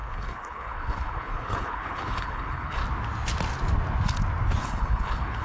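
Footsteps crunching on dry dirt and pine needles, with light rustling and scattered small clicks.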